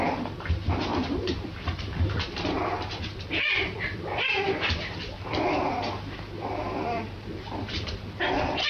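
A French bulldog puppy yapping in short, uneven barks, loudest about three and a half, four and a half and eight and a half seconds in. These are play barks aimed at a cat, inviting it to play.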